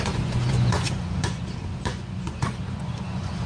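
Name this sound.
basketball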